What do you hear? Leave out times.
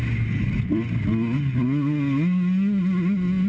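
Kawasaki KX motocross bike engine revving hard and dropping back again and again as the rider accelerates, shifts and rolls off around the track.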